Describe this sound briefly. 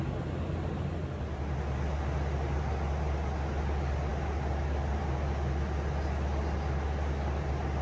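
Boeing 737-400 cabin noise in flight: a steady low drone from the CFM56 engines under a broad rush of air.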